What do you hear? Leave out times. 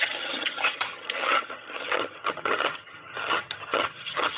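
Shaved ice heavily coated in matcha powder being crunched and chewed in big bites, close to a clip-on microphone: a fast, uneven run of sharp crunches.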